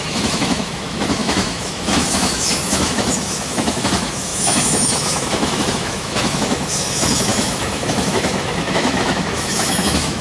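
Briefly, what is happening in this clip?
Freight train hauled by an EH500 electric locomotive approaching and passing close by.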